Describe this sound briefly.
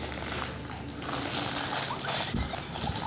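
Soft rustling, crinkling and small rattles of fabric baby toys and a play-gym mat as a baby shifts about on all fours.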